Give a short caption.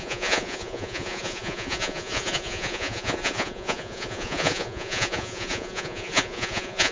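Stick arc welding in short runs.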